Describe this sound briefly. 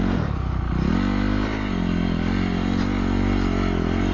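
Honda CRF250R's single-cylinder four-stroke engine under way, revving up and dropping off again and again as the throttle is worked and gears changed, with steady stretches at high revs between.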